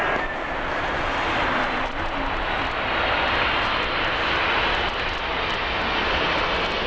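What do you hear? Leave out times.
Boeing 747-400 airliner touching down and rolling out on the runway, its four General Electric turbofan engines running with a loud, steady jet noise.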